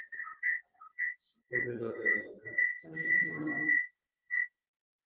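A run of short, high tones at one steady pitch, about two a second, with a muffled voice under some of them; they stop about four seconds in.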